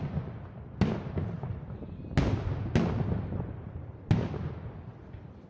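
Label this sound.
fireworks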